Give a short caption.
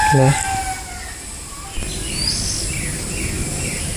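Rooster crowing.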